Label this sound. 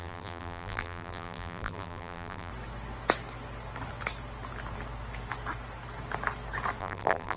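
handling noise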